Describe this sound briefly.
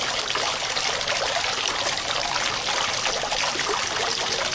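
Small streams of water from a pet water fountain's spouts trickling and splashing steadily into its basin, faint.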